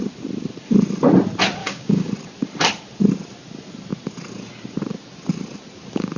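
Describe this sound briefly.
A nursing cat and her 8-day-old kittens purring in steady rhythmic breaths.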